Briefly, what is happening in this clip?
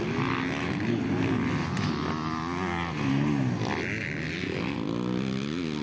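Motocross dirt bike engines racing round the track, their revs repeatedly rising and falling as riders throttle through jumps and corners, with more than one engine heard at once.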